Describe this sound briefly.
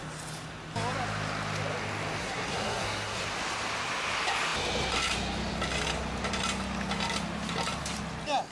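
A truck engine idling with steady low humming tones, mixed with indistinct voices; the sound changes abruptly at several cuts.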